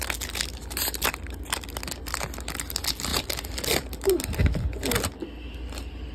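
A Pokémon Shining Fates booster pack's foil wrapper crinkling and tearing open by hand, in a run of quick crackles that dies down about five seconds in.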